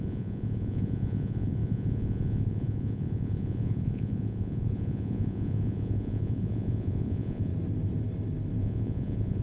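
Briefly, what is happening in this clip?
John Deere 624J wheel loader's diesel engine running steadily under load, heard from inside the cab as a constant low drone with a faint steady whine above it.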